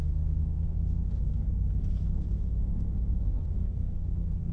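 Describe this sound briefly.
Toyota 4Runner's 4.7-litre V8 pulling the truck over a trail, over a constant low rumble.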